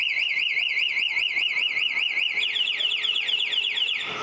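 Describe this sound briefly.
Scooter anti-theft alarm siren sounding.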